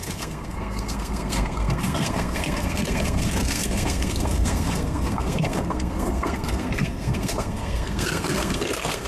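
Irregular rustling, scraping and small clicks of a takeaway fish-and-chips box being handled as the fish is picked apart and eaten.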